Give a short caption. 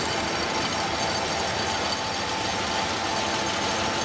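Hydraulic vibratory pile hammer, hung from a crawler crane, driving a steel sheet pile into the ground: a steady, fast, even rattle.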